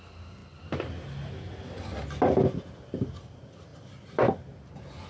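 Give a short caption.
Cordless drill/driver driving a screw into a pine board: a quick series of short whirs.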